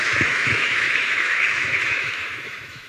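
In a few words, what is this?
applause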